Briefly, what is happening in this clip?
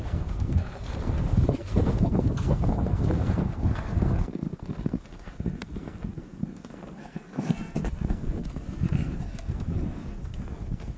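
Wind blowing across the microphone of an action camera.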